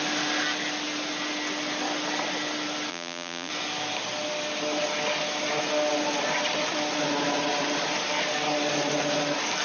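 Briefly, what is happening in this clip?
Benchtop hollow-chisel mortiser running with a steady motor hum.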